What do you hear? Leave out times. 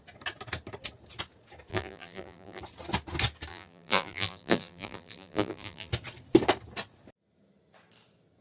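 Pliers prying and bending the sheet-steel case of a fluorescent light ballast clamped in a vise.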